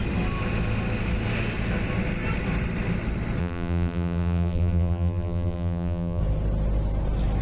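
Truck-chassis engine of a wooden-bodied bus running steadily while the bus drives, heard from inside the cabin with road and wind noise coming through the glassless windows. The low engine drone grows stronger about five seconds in.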